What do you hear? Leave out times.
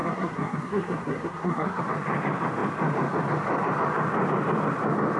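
Small industrial steam tank locomotive hauling a train of mineral wagons, its rapid exhaust beats mixed with wagons rattling along the track.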